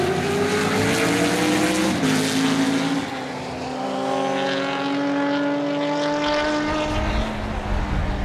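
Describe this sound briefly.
Historic racing car engines passing at speed, revving up and dropping in pitch with each gear change.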